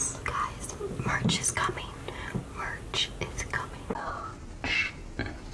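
A woman whispering quietly in short, breathy bursts.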